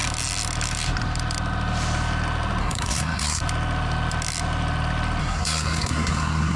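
Boat engine running steadily at trolling speed, a constant low drone, with scattered short clicks and scrapes of gear being handled on deck.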